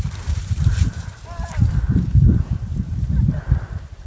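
Distant horse galloping, its hoofbeats mixed with low wind rumble on the microphone. A short distant call is heard about one and a half seconds in.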